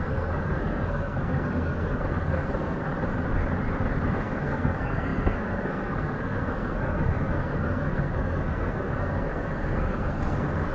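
Steady low background rumble with a faint hiss, even throughout and without speech.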